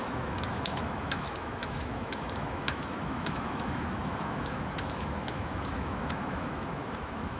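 Wind rushing and buffeting steadily, with scattered light clicks and taps throughout, the sharpest about a second in.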